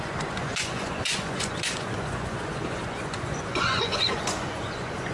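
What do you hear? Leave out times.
White-gloved hands slapping and handling a wooden-stocked rifle during a ceremonial rifle inspection: sharp slaps and clicks in spaced groups of three or four.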